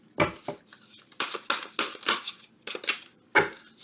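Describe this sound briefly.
A deck of tarot cards being shuffled by hand.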